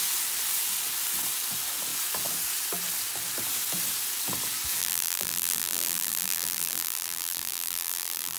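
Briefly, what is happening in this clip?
Couscous with chopped peppers, onion and tomato sizzling in a frying pan on the stove while a wooden spatula stirs and scrapes through it. A steady frying hiss runs under scattered light clicks of the spatula against the pan.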